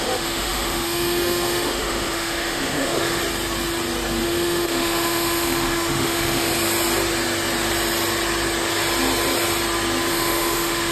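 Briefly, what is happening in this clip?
Handheld hair dryer blowing hair, running steadily throughout: an even rush of air over a constant motor hum.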